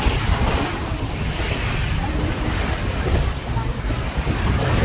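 Wind buffeting a phone microphone: a steady, gusty rushing with a deep rumble.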